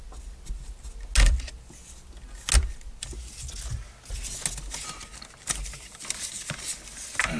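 Sharp clicks and knocks of a plastic oxygen-sensor wiring connector being worked loose with a pick tool under a truck, the loudest about a second in and another about a second later, with a double knock near the end.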